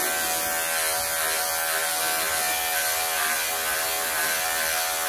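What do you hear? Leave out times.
Wahl electric pet clippers running with a steady buzzing hum while trimming the long fur of a Ragdoll cat's bib.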